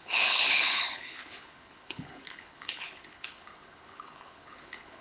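A breathy exhale lasting under a second, like a sigh. It is followed by a soft knock and a series of small clicks and ticks as a drinking glass is picked up and sipped from.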